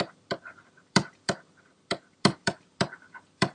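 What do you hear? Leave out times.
Stylus tapping and clicking on a drawing tablet while words are handwritten.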